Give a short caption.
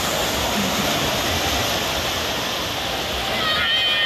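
Steady rushing noise of water pouring off water slides into a splash pool.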